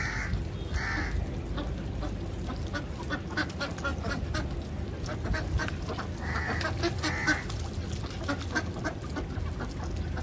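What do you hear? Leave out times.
A flock of Khaki Campbell ducks quacking.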